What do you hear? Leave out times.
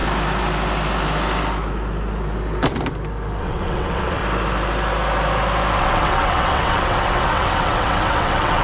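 Doosan portable air compressor running steadily with a deep, even hum.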